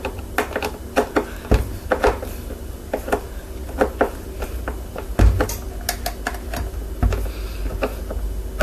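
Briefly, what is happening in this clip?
Hand screwdriver turning screws into the plastic housing of a Bissell Powerforce Bagless vacuum: irregular small clicks and ticks of the tool and screws on hard plastic.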